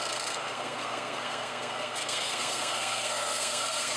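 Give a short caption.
Bench belt-and-disc sander switching on and running with a steady motor hum, while a thin copper-tinted sheet-steel firewall piece is pressed to it in several passes, each a loud rasping hiss of metal being sanded smooth.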